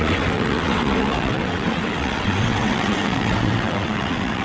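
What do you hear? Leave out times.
City street traffic: motor vehicles running and passing in a steady wash of road noise.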